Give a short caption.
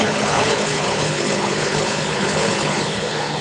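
Two-stroke string trimmer engine running steadily at cutting speed.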